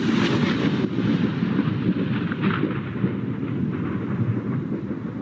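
Thunderclap with a long rolling rumble over rain, starting suddenly and slowly fading.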